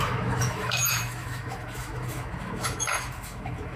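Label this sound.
wrench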